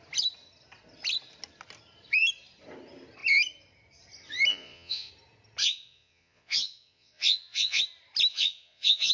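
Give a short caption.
Javan myna calling steadily.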